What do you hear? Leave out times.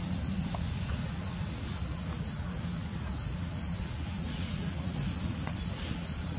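Steady high-pitched drone of an insect chorus, over a low steady rumble.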